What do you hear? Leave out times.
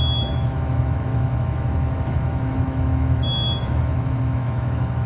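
US Elevator hydraulic elevator travelling up, heard inside the cab: a steady low hum from the car's ride and its pump motor running.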